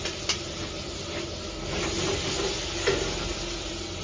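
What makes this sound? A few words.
frying pan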